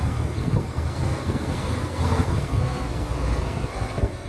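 Wind buffeting the microphone on the open top deck of a moving bus, over the low rumble of the bus engine.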